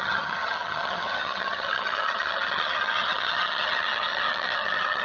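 A diesel engine sound from an OO gauge model locomotive's DCC sound decoder (Legomanbiffo sound file), running steadily as the locomotive hauls wagons along the track and growing slightly louder as it approaches.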